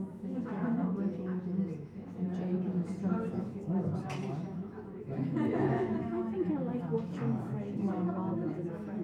Hotel Restaurant, Aldeburgh, UK
Voices and random ambient sounds in a nice hotel restaurant during a busy lunchtime. Rather muffled sound due to my recorder and rucksack being laid on the floor by the window which seems to have emphasised the low frequencies. I applied a little low cut to help but not very successfully.
MixPre 6 II and two Sennheiser MKH 8020s